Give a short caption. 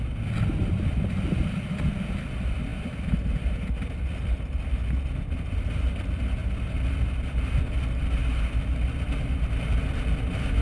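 Corvette V8 running at moderate track speed, with wind rushing over a hood-mounted microphone.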